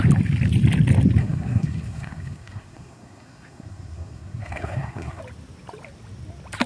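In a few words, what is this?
fish splashing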